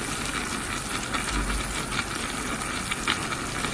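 Pot of dal and spinach simmering on a gas stove: a steady faint hiss of boiling with small scattered ticks of bubbling.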